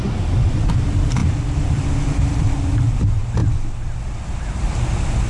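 Wind rumbling on the microphone with water around the boat, broken by a few sharp knocks and a faint steady hum that runs for about two seconds from half a second in.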